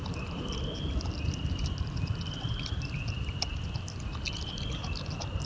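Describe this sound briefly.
Virginia opossum chewing and crunching seed close to the microphone, a rapid irregular run of sharp clicks.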